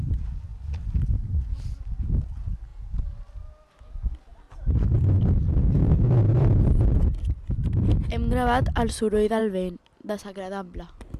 Soundscapes > Urban
20251118 CasaBloc BrianSara
Ambience, SoundMap, Urban